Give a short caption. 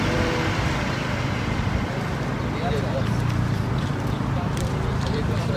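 Outdoor ambience dominated by a motor vehicle's engine.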